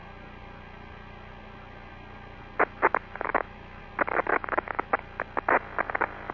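Steady electrical hum on the shuttle's cockpit radio/intercom audio loop. From about two and a half seconds in, a run of short, irregular crackles and clicks comes over it.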